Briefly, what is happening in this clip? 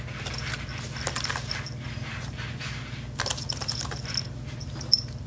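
A kitten's claws scratching and rustling on a woven basket as it tumbles about chasing its tail: irregular light clicks and scrapes over a steady low hum.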